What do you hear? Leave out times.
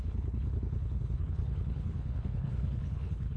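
Polaris RZR Turbo S side-by-side's engine idling steadily, with scattered light clicks and crunches of footsteps on dirt and loose rock.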